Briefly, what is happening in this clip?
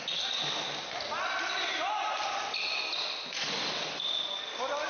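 Floorball match play in a large gym hall. Plastic sticks clack against the hollow plastic ball and the floor, with many sharp knocks throughout. Shoes squeak on the gym floor and players call out.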